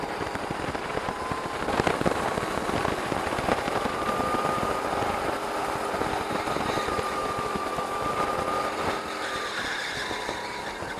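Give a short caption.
Go-kart engine heard from the driver's seat while lapping a track, its pitch climbing as it accelerates and falling off for the corners several times.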